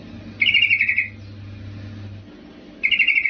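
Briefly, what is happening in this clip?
Female yellow-vented bulbul calling to males.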